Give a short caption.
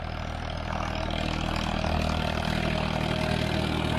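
Farmtrac 60 tractor's diesel engine running steadily under load while pulling a disc harrow.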